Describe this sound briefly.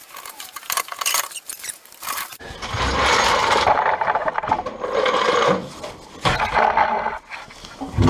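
Mounting bolts of a Rover SD1's fuel tank being undone with a socket wrench: a long run of rapid metallic clicks.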